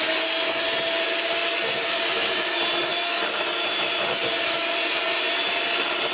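Electric hand mixer running steadily at one speed, its beaters whirring through creamed butter and sugar as an egg is beaten in.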